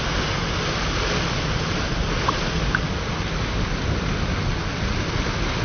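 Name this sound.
rain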